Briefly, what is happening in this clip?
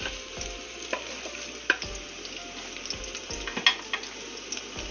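Diced onion sizzling in hot oil in a nonstick frying pan, stirred with a wooden spatula. The spatula knocks and scrapes the pan in frequent, irregular clicks over a steady sizzle.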